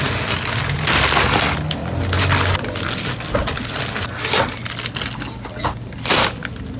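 Plastic courier mailer bags crinkling and rustling as parcels are set down and stacked on a desk. The loudest crinkle comes a little over half a second in, and there is a short sharp one near the end.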